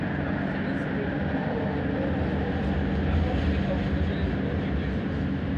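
Cabin noise inside a Bombardier Innovia ART 200 metro car running through a tunnel into a station: a loud, steady running noise over a constant low hum.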